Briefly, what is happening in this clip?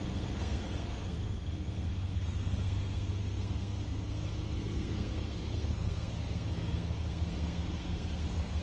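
Straight-piped International DT466E inline-six turbo diesel of an IC FE bus running under way, heard from the driver's seat, a loud, steady deep exhaust note whose pitch rises and falls several times as the bus drives.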